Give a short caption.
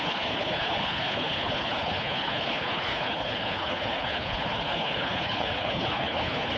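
Ocean surf breaking and washing up a sandy beach, a steady, even rush of waves.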